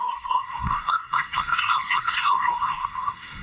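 Green pigeon calling: a wandering run of whistled notes for about three and a half seconds, with quick higher notes over it, then a short burst of notes near the end.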